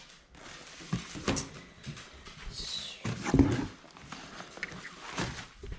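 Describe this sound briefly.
Handling noise from a thick braided kinetic recovery rope being moved about and set down on a stone countertop: rustling with a few dull thumps.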